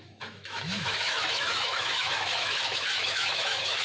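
Wire whisk stirring a thin milk-and-yeast batter in a wooden bowl, mixing in the baking powder just added: a steady liquid swishing that starts about a second in.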